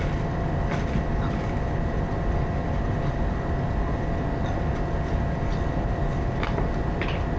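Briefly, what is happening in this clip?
Steady whirring background hum with a few light clicks.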